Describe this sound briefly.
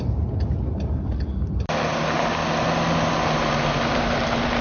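A car driving: a steady low engine and road rumble with faint, regular ticking, heard from inside the cabin.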